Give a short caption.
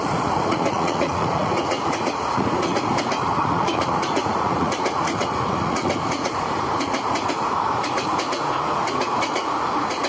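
An express train hauled by a WAP4 electric locomotive passing at speed.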